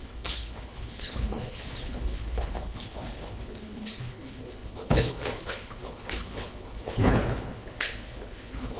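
Close-miked eating sounds: fingers squishing and mixing rice on a plate, and chewing with small wet mouth clicks and smacks, two of them a little louder past the middle.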